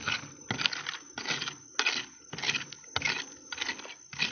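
A thin metal rod raking and scraping through stony, gravelly soil in quick repeated strokes, about three every two seconds, flicking pebbles and grit aside to dig for buried mushrooms.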